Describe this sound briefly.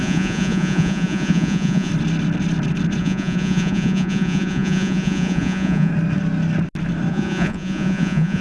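21-foot Chaparral H2O bowrider's sterndrive engine running steadily at cruising speed, a low even drone under a steady rush of wind and water past the bow.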